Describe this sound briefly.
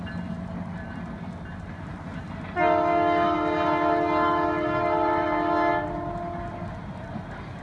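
Canadian Pacific Holiday Train passing, a steady low rumble of the rolling train.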